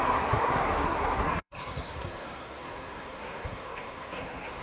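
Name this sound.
forest ambience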